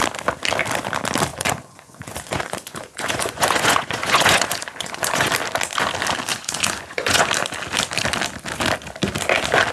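Clear plastic packaging bag crinkling as hands squeeze and handle it, in dense irregular bursts, with a brief pause about one and a half seconds in.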